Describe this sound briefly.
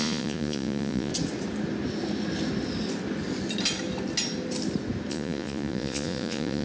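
Scattered sharp clicks of eating by hand over a steady rumbling background noise.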